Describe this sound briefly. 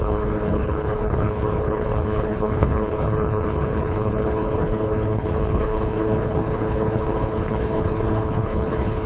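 Motorcycle engine running under way.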